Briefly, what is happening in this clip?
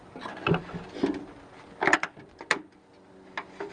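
A metal rain gutter section and a downspout outlet being handled and fitted together: irregular knocks, taps and rattles of thin sheet metal.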